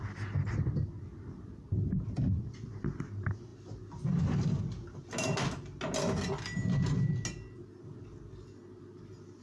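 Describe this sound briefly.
Cleaver chopping green garlic on a wooden cutting board. It starts with scattered knocks and rustling as the garlic is handled.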